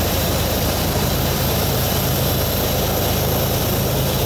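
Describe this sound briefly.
Diesel-electric freight locomotives approaching under power, their engines a steady low drone that grows gradually louder as they come closer.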